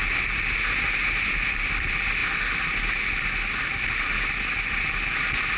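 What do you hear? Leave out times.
Steady riding noise recorded on a moving motorcycle: wind rushing over the camera, with the engine and tyre noise running underneath, unchanging throughout.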